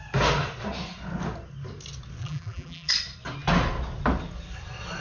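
A series of irregular knocks and clatters, like things being handled and set down, over a steady low rumble. The sharpest knocks come near the start and in the second half.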